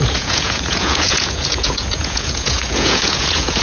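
Irregular crackling and rustling of dry leaf litter and twigs being disturbed, with a dense run of sharp snaps in the middle.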